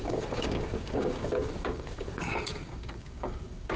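Light clicks, taps and shuffles of a plastic mini split indoor head being carried and set up against its metal mounting brackets and back plate, with the sharpest knocks near the end as it goes into place.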